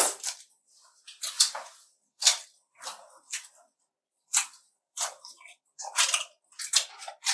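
Close-miked eating sounds: crisp short bursts of chewing on a fried chicken burger, with a louder, longer noisy burst right at the start.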